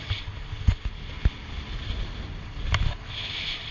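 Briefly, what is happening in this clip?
Steady low hum and hiss inside a boat's mess room, with about four sharp knocks and clinks of bowls, plates and cans on the table.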